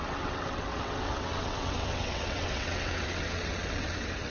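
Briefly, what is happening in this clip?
Heavy-haul diesel tractor units with multi-axle trailers.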